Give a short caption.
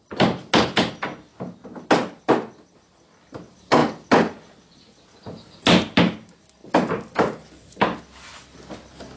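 Hammers striking nails into wooden floor planks: loud, sharp knocks in quick runs of three to five, with short pauses between runs.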